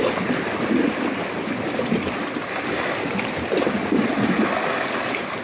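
Small sea waves washing over and lapping against shoreline rocks: a steady wash of water with a few gentle surges.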